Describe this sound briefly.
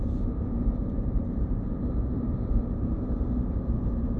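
Range Rover Classic's 200Tdi four-cylinder turbodiesel engine running as the truck drives along a rough lane, heard from inside the cab.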